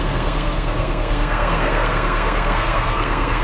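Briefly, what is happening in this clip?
LKT 81 Turbo forestry skidder's turbo diesel engine running steadily.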